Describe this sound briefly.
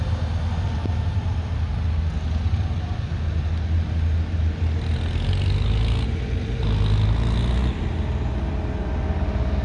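Tractor engine running hard under load while dragging a weight-transfer pulling sled down a dirt track. It is a steady deep drone.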